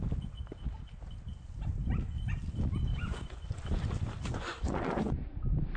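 Hunting dog giving a run of short, high yelps in the middle, typical of a dog on the trail of a hare. Underneath is a heavy, constant low rumble of walking, with a louder rustling burst about five seconds in.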